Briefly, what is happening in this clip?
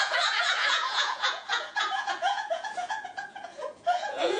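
Two women laughing together.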